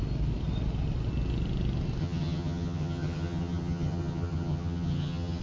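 A slow-moving train on a workshop siding: a steady low rumble of the locomotive's diesel engine and the coach's wheels on the rails.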